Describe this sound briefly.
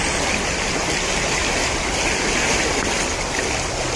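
Najerilla river flowing.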